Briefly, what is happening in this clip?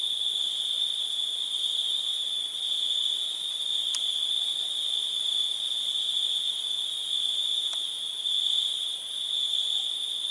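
A chorus of crickets singing: one continuous, unbroken high trill, with a fainter higher hiss above it.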